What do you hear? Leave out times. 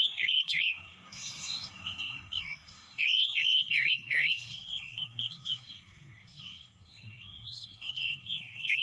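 Oriental magpie-robin singing.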